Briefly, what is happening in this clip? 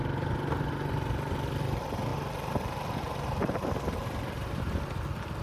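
Wind rumbling on the microphone of a phone carried on a moving bicycle.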